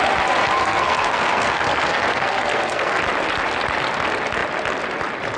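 Audience applauding, the clapping slowly dying down.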